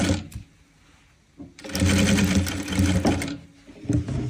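Jack sewing machine stitching through thick plush fleece in two short runs: it stops about half a second in and starts again after a pause, running for nearly two seconds. A couple of faint knocks follow near the end.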